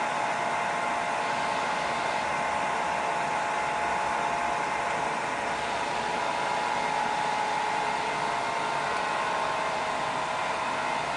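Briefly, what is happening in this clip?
Bavelloni PR 88 vertical straight-line glass edging machine, with eight grinding spindles, running: a steady whirring noise with a constant hum of several tones.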